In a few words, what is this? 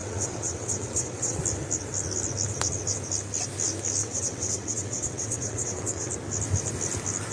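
cricket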